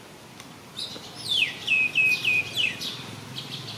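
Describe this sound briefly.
Bird calls.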